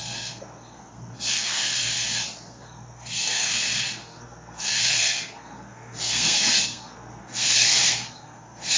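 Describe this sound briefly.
Seven puffs of breath blown through a plastic drinking straw, each a short hiss, pushing watery gouache paint across paper in straw blow-painting. The first puff is the longest.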